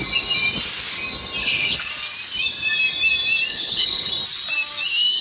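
Commuter train's passenger cars rolling past, steel wheels squealing on the rails in a steady high-pitched squeal, with several short bursts of hiss.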